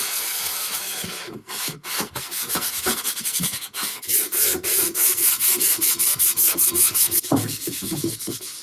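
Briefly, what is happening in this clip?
Green abrasive scrub pad rubbed back and forth over bare wood, working in Restor-A-Finish.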